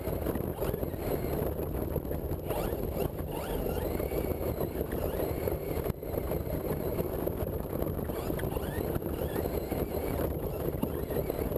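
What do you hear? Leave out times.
Traxxas Slash radio-controlled truck driving across grass, heard from a camera mounted on its body: a loud, steady rumble of motor and drivetrain, with a faint whine that rises and falls with the throttle.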